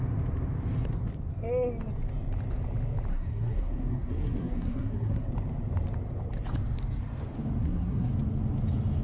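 Car driving, heard from inside the cabin: a steady low rumble of engine and road noise. About one and a half seconds in there is a short wavering pitched sound, and faint small clicks and rattles come through now and then.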